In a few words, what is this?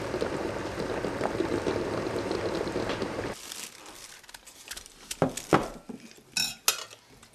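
cooking food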